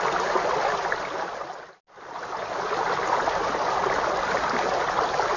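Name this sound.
water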